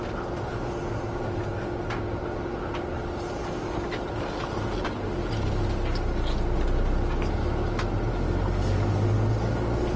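Cabin noise of a Ford Bronco on the move: steady engine and road rumble with a constant hum, growing louder about halfway through.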